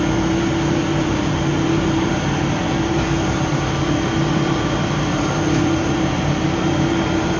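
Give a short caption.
Steady hum of refrigerated vending machines running, with one held mid-low tone.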